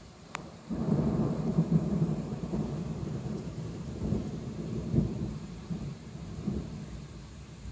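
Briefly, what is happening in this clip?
Thunder.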